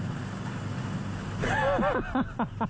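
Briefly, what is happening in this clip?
Steady outdoor hiss.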